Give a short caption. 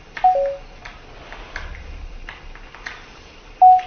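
Two brief high-pitched animal squeaks.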